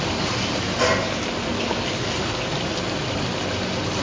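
Mutton and tomato masala sizzling in a steel karahi over full heat as oil is poured in, a steady hiss. This is the start of the high-heat bhunai (searing) stage.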